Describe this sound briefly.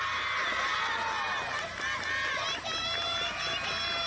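A crowd of high-pitched voices shouting and calling out together without a break, in many overlapping cheers and chants.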